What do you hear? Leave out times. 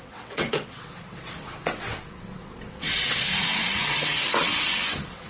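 Paper rustles and light taps of a kitten moving about inside a brown paper shopping bag.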